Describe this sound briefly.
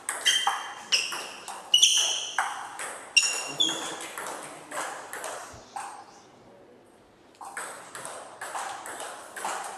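Table tennis balls clicking sharply off bats and the table in quick runs of rallies, with a brief ringing ping on the hardest hits.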